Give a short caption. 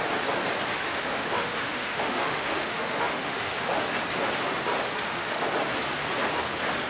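Steady rain falling on a corrugated metal roof: a dense, even hiss of drops.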